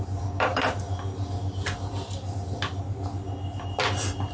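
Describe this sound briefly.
Wooden rolling pin rolling out dough on a wooden board, with a few scattered knocks and clicks, over a steady low hum.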